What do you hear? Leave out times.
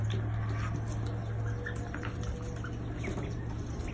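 Ducklings peeping in short, scattered high chirps while pecking at a cabbage leaf, with soft pecking clicks.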